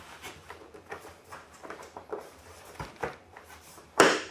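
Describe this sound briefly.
Laminate flooring planks being set down and pressed into their drop-and-lock joints, a string of irregular wooden knocks and clacks with short pauses between them.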